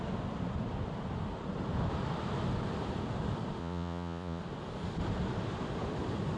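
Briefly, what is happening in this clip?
Ocean surf breaking against and washing over a rock shelf at the foot of a sea cliff, a steady rush that swells louder as each wave comes in, with wind buffeting the microphone.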